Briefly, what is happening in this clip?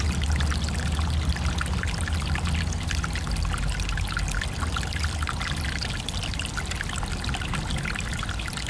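Running water splashing steadily, with a fine spatter of droplets over a low rumble underneath.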